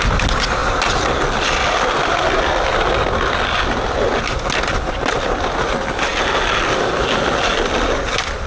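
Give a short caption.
Skateboard wheels rolling over rough pavement with a steady rumble, broken several times by sharp clacks of the board striking the ground.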